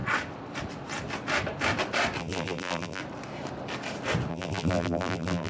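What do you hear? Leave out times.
A knife sawing back and forth through a foam pool noodle in quick, repeated scraping strokes.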